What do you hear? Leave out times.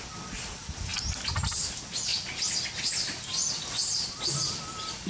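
Birds chirping.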